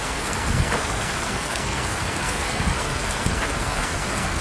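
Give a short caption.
Steady rain falling on water, an even hiss throughout.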